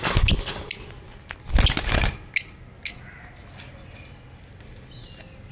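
Pair of Fischer's lovebirds moving about in a wire cage: two brief bursts of scuffling and flapping, about half a second and two seconds in, followed by a few sharp clicks.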